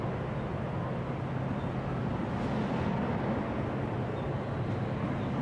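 New Jersey Transit double-deck passenger coaches rolling past a platform: steady wheel-on-rail noise with a low hum underneath.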